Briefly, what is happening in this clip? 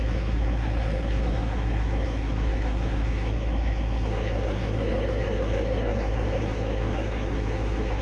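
John Deere 1025R compact tractor's three-cylinder diesel engine running steadily at an even speed, with slight shifts in pitch a few times.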